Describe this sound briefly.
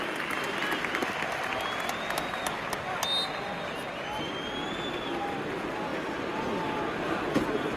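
Large football stadium crowd chanting and applauding.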